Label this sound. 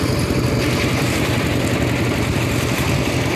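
motor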